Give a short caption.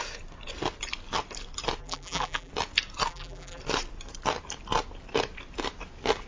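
Close-miked eating of spicy fire noodles.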